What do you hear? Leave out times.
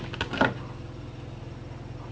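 Drawer and wooden doors of a Victor Victrola VV-405 record-player cabinet being opened and shut by hand: a scatter of wooden knocks, bumps and clicks.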